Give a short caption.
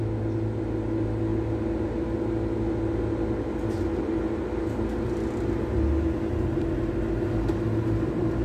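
Double-decker bus in motion, heard from inside on the upper deck: a steady drivetrain hum with road rumble.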